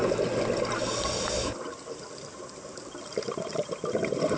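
Muffled underwater bubbling and gurgling recorded on a dive, like the air bubbles from a scuba regulator. It turns quieter about two seconds in and builds back up near the end.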